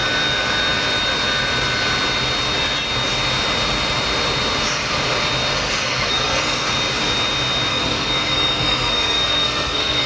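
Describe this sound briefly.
5-axis CNC router spindle running at speed with a steady high whine while its small bit mills a carved workpiece.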